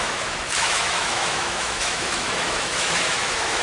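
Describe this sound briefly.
A swimmer's front-crawl arm strokes and kicks splashing in an indoor pool: a steady wash of water noise with occasional sharper splashes.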